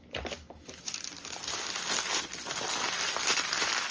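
Hands crumpling a yellow Egg McMuffin wrapper into a ball, making a dense crinkling crackle. It starts about half a second in and fills out from about a second in.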